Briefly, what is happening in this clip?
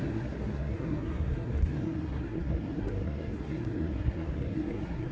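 Road traffic at a street intersection.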